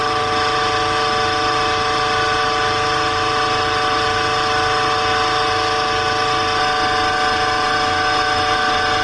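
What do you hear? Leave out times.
Hydraulic press running with a steady whine of several fixed tones as it slowly squeezes a tooth between steel cones.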